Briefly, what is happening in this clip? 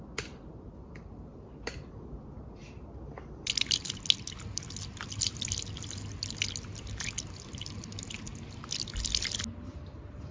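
A few scattered drips of water.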